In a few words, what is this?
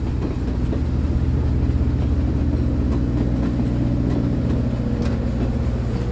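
passenger train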